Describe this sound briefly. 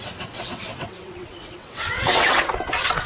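Pieces of raw swan meat tipped out of a metal bowl and tumbling into a large metal pot.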